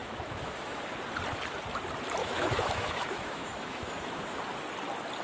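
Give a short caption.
Shallow river flowing and rippling over rocks: a steady rush of water.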